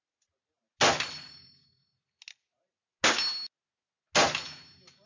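Four shots from a .44 black-powder Colt 1860 Army replica revolver, the last three coming quickly. Each shot is followed by the ring of a struck steel gong, and short clicks fall between some of the shots.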